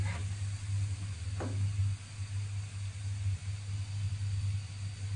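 Metal spatula scraping and knocking against a frying pan of oil-fried bread toast, briefly near the start and once more just under one and a half seconds in, over a steady low hum.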